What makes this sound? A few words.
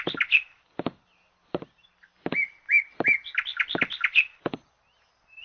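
bird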